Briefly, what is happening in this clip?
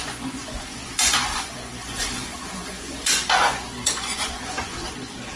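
Utensil clinking and scraping against a cooking pot as food is stirred.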